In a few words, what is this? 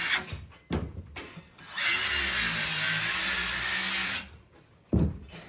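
circular saw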